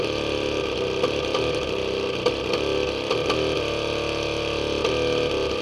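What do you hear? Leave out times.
200cc inline-twin Husqvarna engine running steadily on a test stand and spinning a propeller.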